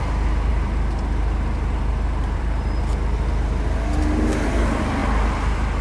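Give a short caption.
Mazda MX-5 NC's four-cylinder engine idling with the top down while the car waits at a junction. Other cars pass by several times, each rising and fading.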